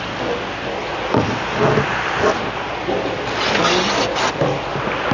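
Heavy rain pouring down onto a flooded street, with a sharp knock about one and a half seconds in and another, louder one near the end.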